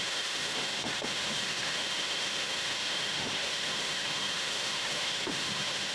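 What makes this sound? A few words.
sewer camera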